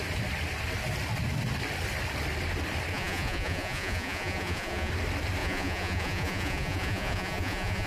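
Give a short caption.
Steady rush of flowing river water.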